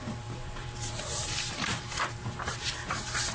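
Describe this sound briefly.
Paper being handled and turned: a series of short rustles and scrapes.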